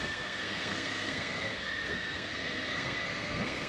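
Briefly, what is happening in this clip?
Motorcycle engine running steadily while riding along, mixed with a dense, even rush of wind and road noise.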